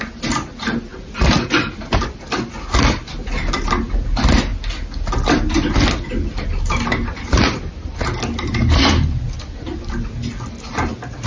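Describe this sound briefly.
Female European goldfinch in a small wire cage: faint, irregular light clicks and taps as it hops between perches and bars.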